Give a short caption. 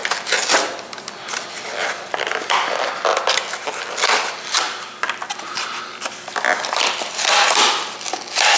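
Plastic blister pack and card backing of a Matchbox die-cast Volkswagen T2 bus being opened: irregular crinkling and sharp cracks of plastic.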